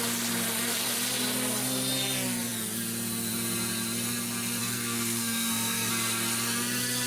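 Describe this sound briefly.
A few faint bird chirps over quiet street ambience.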